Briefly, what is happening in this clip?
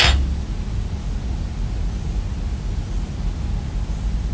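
Small stainless steel and plastic parts of a rebuildable tank atomiser being handled and pulled apart by hand: a few light clicks.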